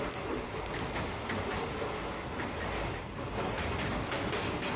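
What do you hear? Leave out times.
Indian Railways express train running at speed.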